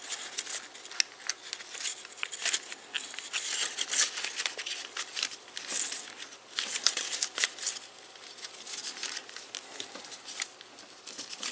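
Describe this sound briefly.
A sheet of origami paper being folded and creased by hand, giving an irregular crinkling and rustling of paper.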